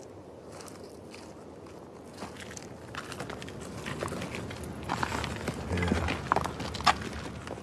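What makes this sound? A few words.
footsteps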